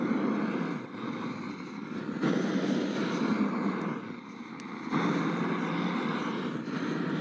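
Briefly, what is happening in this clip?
Handheld gas torch burning with a steady rushing hiss as its jet flame is held against kindling to light a wood fire, dipping briefly a couple of times.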